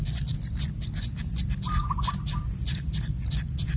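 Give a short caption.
Kingfisher nestlings in the nest burrow giving a rapid, scratchy, high-pitched ticking without pause.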